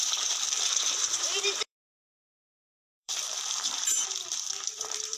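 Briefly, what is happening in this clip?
Egg omelette sizzling on a hot flat griddle (tawa).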